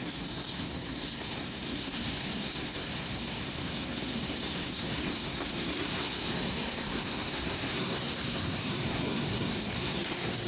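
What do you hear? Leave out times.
Hot oil sizzling and crackling in a large flat pan as mussel pancake batter fries, with a few sharp clicks over it.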